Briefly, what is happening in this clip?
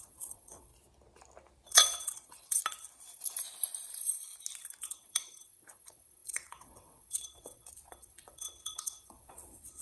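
Close-up mouth sounds of chewing and crunching food, with lip smacking and a metal spoon clinking against a glass now and then.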